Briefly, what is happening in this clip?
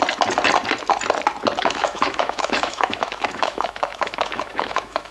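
A horse's hooves clip-clopping on the street as a hansom cab pulls away.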